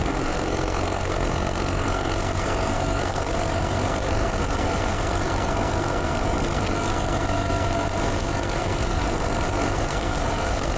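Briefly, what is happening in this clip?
Minibike's Predator Ghost single-cylinder engine running hard, its note climbing steadily as the bike accelerates to about 46 mph, with wind rushing over the microphone.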